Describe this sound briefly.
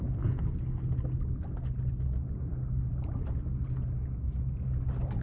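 A boat motor hums steadily and low, with faint scattered ticks over it.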